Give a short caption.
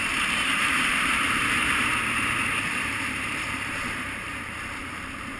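KTM 990 Adventure's V-twin engine running under way on a dirt track, mixed with wind and riding noise.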